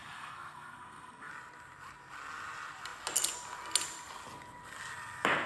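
Small plastic hobby robot's geared DC drive motors whirring steadily as it drives, with a few light plastic clicks midway. About two thirds through there is a sharp clatter as a plastic domino is knocked over onto the wooden tabletop.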